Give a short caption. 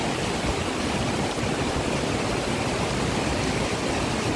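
Heavy downpour of wind-driven rain: a steady, even rush of rain.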